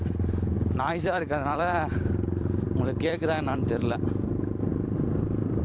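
Yamaha R15 V4 motorcycle's 155 cc single-cylinder engine running steadily under way, its hum unbroken.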